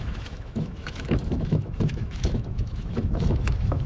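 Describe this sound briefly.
Wind rumbling on the microphone, with choppy water slapping against a fishing kayak's hull in many short splashes.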